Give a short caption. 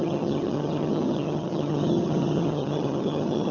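Steady low hum of honey bees flying around the hives, with a few faint bird chirps.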